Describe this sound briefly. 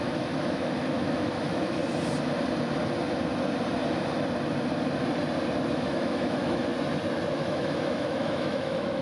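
Virgin Trains East Coast locomotive starting to pull away slowly from a platform.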